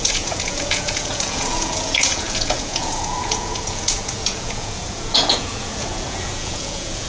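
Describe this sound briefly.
Barramundi pieces shallow-frying in hot oil and spices in a nonstick pan, a steady sizzle, with a few light taps and scrapes of a spatula against the pan as the pieces are lifted out.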